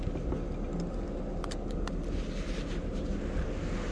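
Steady low rumble of wind on the microphone, with a few light clicks about one and a half seconds in as a backpack is handled at an open car door.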